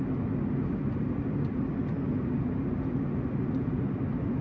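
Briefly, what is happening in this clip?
Steady cabin noise of a Boeing 737-900ER in flight, heard from a window seat beside the engine: a low, even drone from its CFM56-7B turbofans and the airflow, holding level throughout.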